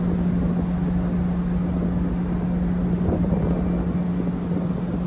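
Large car ferry under way, heard from its open deck: a steady low engine hum over a constant rushing noise of wind and the ship moving.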